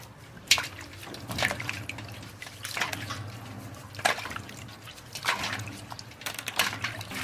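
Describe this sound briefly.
Water splashing.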